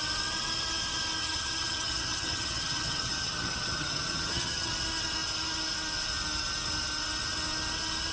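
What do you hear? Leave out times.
BetaFPV Pavo360 drone's brushless motors and propellers running in flight, heard from on board: a steady whine made of several tones, whose pitch dips and rises a little as the throttle changes.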